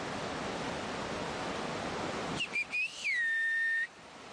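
Steady rushing noise, then about two and a half seconds in a loud, high whistle: a few short notes, then one long note that drops slightly and holds for about a second before cutting off suddenly.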